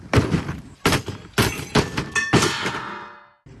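A quick series of thuds, knocks and clangs. The last one rings out for about a second before the sound cuts off abruptly.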